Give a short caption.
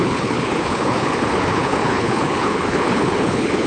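Ocean surf washing in, foaming water rushing over the beach and against a rocky headland with sea caves.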